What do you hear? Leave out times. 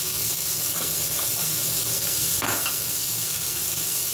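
Stir-fried vegetables sizzling steadily in a frying pan over high heat.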